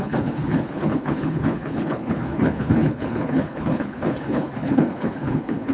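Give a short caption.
Beko WTK104121W washing machine drum turning during the wash stage of a Dark Care programme, tumbling wet laundry through water with an uneven, rhythmic sloshing and knocking over the motor's rumble.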